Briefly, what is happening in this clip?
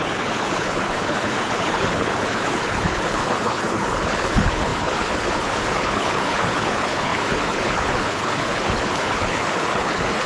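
Steady rush of flowing water running through a shallow muddy channel.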